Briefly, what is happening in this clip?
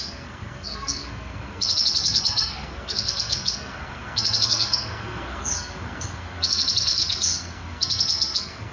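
Caged red sunbirds singing.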